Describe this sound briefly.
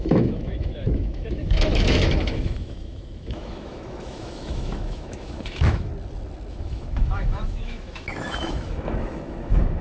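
BMX bikes riding on skatepark ramps: tyres rolling over the boards, with several sharp knocks of wheels landing on or hitting the ramps, over a low rumble and faint distant voices.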